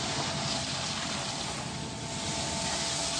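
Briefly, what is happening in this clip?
Concrete mixer with pump running.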